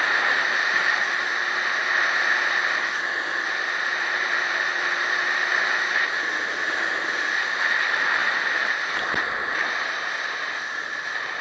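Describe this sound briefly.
Motorcycle engine accelerating away through the gears.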